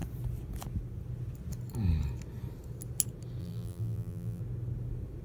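A small metal souvenir ornament on a ring being handled: a few light clicks and one sharp click about three seconds in, over a low steady hum.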